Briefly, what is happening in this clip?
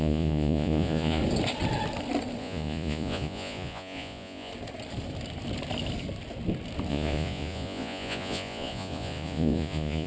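Mountain bike riding fast along a dirt singletrack trail: tyres rumbling over the ground, with the bike rattling and wind on the GoPro's microphone.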